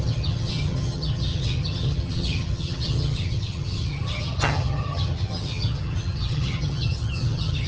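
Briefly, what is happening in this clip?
Birds chirping again and again in short, quick calls over a steady low rumble.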